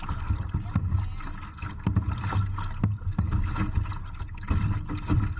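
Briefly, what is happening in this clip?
Kayak paddling heard muffled through a waterproof camera case on a chest strap: a loud, uneven low rumble of water and wind, with frequent knocks and clicks as the paddles work.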